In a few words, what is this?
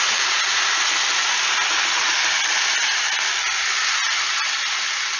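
sizzling milk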